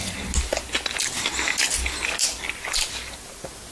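A person chewing a mouthful of Burger King double cheeseburger close to the microphone, with sharp wet mouth clicks roughly twice a second.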